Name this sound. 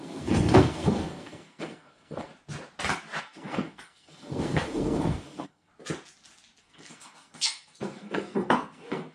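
winch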